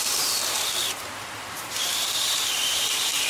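Cabin air filter's plastic frame and foam edge sliding into the HVAC housing slot, a scraping hiss in two pushes: one of about a second, then a longer one from about two seconds in.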